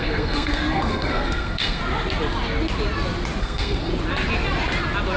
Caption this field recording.
A lot of people playing badminton, in the Park